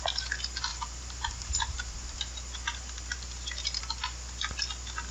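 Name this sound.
computer keyboard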